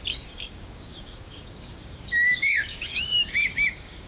Recorded at the Castle Hill Nature reserve, just as the first UK Covid restrictions were being eased.
LOM MikroUSI, Sony PCM-A10
England, United Kingdom, 6 May 2020